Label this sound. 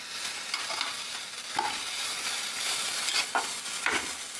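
stirring pot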